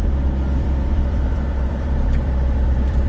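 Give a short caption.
A car's engine and tyre noise at low speed, picked up from inside the cabin by the dashcam microphone.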